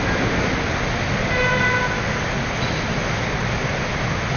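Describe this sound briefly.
Steady road traffic noise.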